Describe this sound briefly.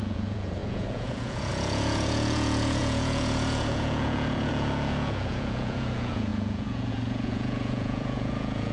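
An ATV engine running steadily at trail speed.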